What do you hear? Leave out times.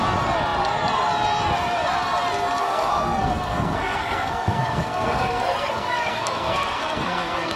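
Spectators in the stands shouting and cheering over one another through a running play.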